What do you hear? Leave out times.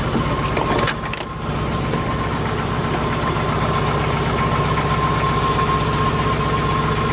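A 1960 Chevrolet Bel Air's engine idling steadily.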